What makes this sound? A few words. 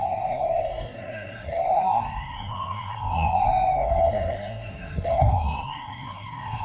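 siren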